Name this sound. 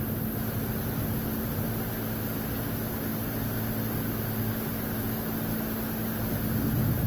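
rain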